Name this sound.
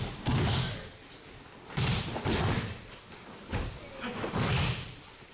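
judo mat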